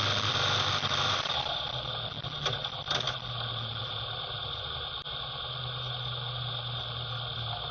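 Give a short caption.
Motorcycle engine running on the move.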